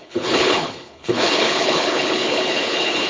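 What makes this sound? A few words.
pressure washer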